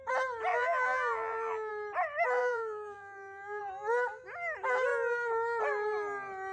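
An Alaskan malamute and a Siberian husky howling together, with long howls that slide slowly down in pitch and overlap, broken by short yips. A woman howls along with them.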